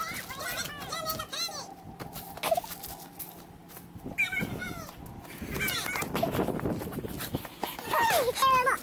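Teenage voices yelling and squealing in short wordless bursts, the loudest a falling squeal near the end.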